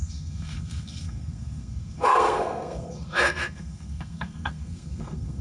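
A man's heavy, excited breathing right at the microphone, with one loud sudden exhale about two and a half seconds in and a shorter one about a second later, then a few light clicks.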